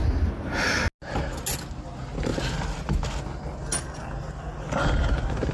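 Scattered clicks and knocks over a low rumble, with a brief dropout about a second in.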